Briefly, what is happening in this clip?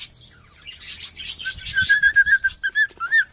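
Small pet parrots chattering in quick high bursts that come and go, mixed with a few short, steady whistled notes and one note that rises and falls.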